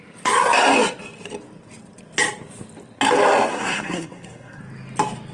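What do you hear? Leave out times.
Steel spatula scraping and stirring rice with mutton kurma against the inside of a pressure cooker pot, in about four separate strokes, as the rice is fried with the meat.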